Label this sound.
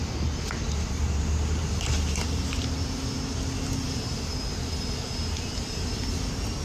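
smartwatch handling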